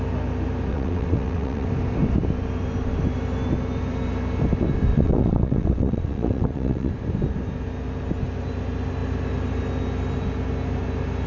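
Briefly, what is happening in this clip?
Steady machinery drone with a low hum and a few constant tones, as of ground equipment running beside a parked cargo aircraft.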